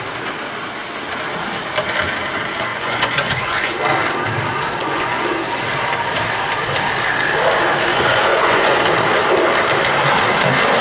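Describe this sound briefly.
OO scale model train running on the layout track: a steady electric motor hum and wheel noise on the rails that grows louder as the train nears.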